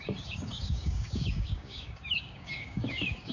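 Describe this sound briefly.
Small birds chirping and twittering continuously, many short high calls overlapping one another, over irregular low rumbling.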